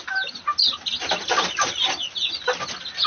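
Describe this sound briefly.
Backyard chickens in a wire-mesh coop clucking and calling, with a constant stream of short, high, falling chirps and scattered sharp clicks.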